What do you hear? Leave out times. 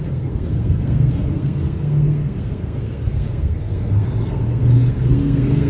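Outdoor ambience.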